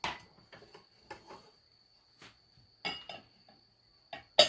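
Dishes clinking and knocking as plates are handled and set down: a string of separate sharp knocks, the loudest near the end. A faint steady high-pitched tone runs underneath.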